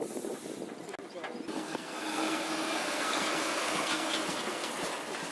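A heavy articulated lorry driving past close by, its engine and tyre noise growing louder about one and a half seconds in and holding steady. Voices can be heard underneath.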